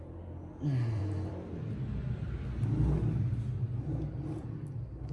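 A low engine rumble that swells about half a second in and runs on for several seconds, its pitch dipping and rising a little, like a motor vehicle going by.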